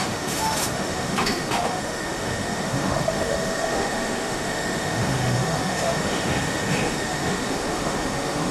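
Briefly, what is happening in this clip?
A small motor whirring steadily.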